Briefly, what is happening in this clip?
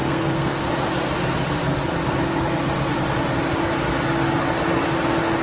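Claas Jaguar 950 self-propelled forage harvester chopping maize: a steady, loud drone of its engine and chopping drum, mixed with the tractor running alongside with the trailer.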